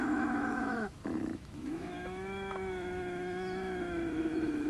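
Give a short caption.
Eerie, drawn-out cries of unknown origin.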